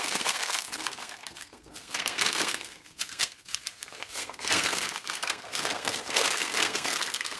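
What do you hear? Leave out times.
Sheets of newspaper coupon inserts crumpled into balls by hand and stuffed into a plastic basket: dense paper crackling.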